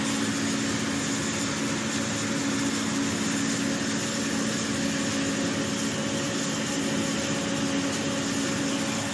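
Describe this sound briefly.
Tractor engine and a pull-type forage harvester running steadily under load while cutting and chopping corn for silage: a continuous, even drone.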